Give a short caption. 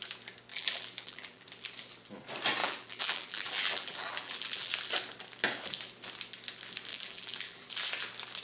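Tough plastic blister pack of a crankbait lure being cut and pried open with a knife: stiff plastic crackling and rustling in irregular bursts.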